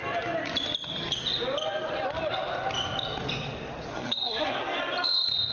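Indoor basketball play on a hardwood court: a ball bouncing, with sharp knocks about a second in and just past four seconds. Short high squeaks run through it, along with voices calling out across the echoing gym.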